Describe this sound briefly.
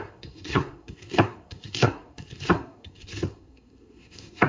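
Chef's knife chopping perilla leaves and onion on a wooden cutting board.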